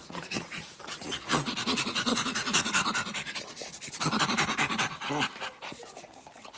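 Chimpanzee panting rapidly in short breathy pulses, with a few grunting calls mixed in.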